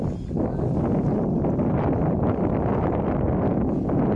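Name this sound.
wind noise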